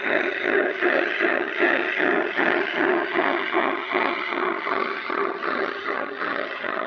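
Large-scale model steam locomotive running, its chuffing exhaust beating steadily about three times a second.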